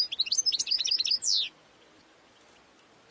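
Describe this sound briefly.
European goldfinch singing.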